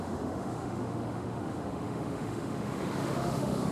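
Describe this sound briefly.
Steady road traffic passing close by.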